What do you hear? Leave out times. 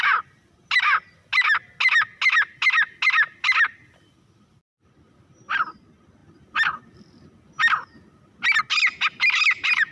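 Grey francolin calling.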